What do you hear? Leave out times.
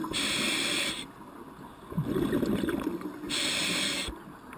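Scuba diver breathing through a regulator underwater.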